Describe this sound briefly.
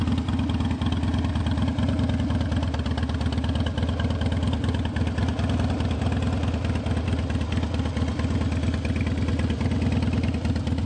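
2006 Harley-Davidson Dyna Super Glide's Twin Cam 88 V-twin idling steadily through aftermarket Vance & Hines mufflers.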